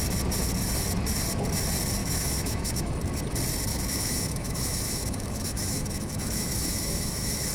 lehrter bahnhof (hbf): aufzugansage, untergeschoss, gleis - rolltreppe / escalator
19.02.2009 19:15 moving escalator, little noise caused by mechanical friction, changing speed